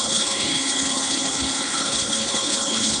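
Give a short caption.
Bandsaw on a multipurpose woodworking machine running and cutting through a wooden batten.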